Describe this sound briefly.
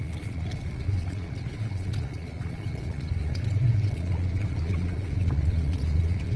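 Water pouring and trickling steadily into an eel tank: the inflow of its recirculating water system.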